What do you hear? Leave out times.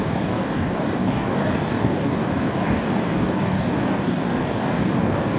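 Niagara's American Falls: a steady, even rush of falling water.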